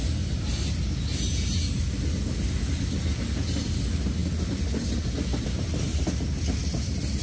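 Loaded CSX rock hopper cars of a gravel train rolling past: a steady, deep rumble of steel wheels on rail, with some clicking of wheels over rail joints in the second half.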